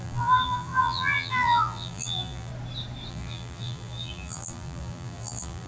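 Computer mouse button clicks: a single click, then two quick double clicks, over a faint steady low hum.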